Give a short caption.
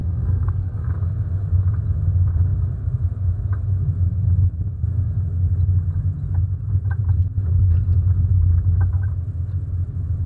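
Hyundai Coupé 1.6 16v's four-cylinder engine running at speed, with road noise: a steady, loud, low rumble whose pitch drifts a little up and down.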